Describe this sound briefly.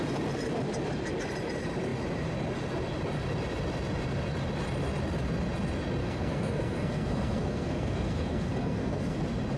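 Freight cars of a manifest train rolling past at steady speed: a continuous heavy rumble of wheels on rail with a clickety-clack over the rail joints. A thin, steady high ringing rides over it.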